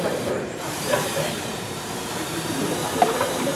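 Background chatter of several people talking at once, over a steady hiss, with a couple of small clicks.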